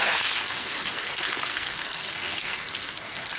Ontario Place, Lake Shore Blvd W, Toronto, ON, Canada - ice clinking
Ice pieces clinking on gentle waves of Lake Ontario.
3 February 2021, ~02:00